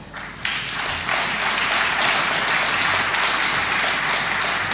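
Audience applauding, breaking out suddenly about half a second in and holding steady.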